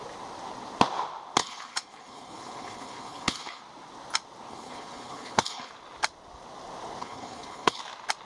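Stevens Ranger 101.16 .22 rifle fired five times, about two seconds apart, each a sharp crack. Fainter sharp clicks follow most shots, over a steady hiss.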